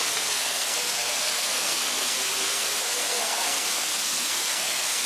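Steady rushing hiss of running water, even and unbroken, with faint voices of people further off.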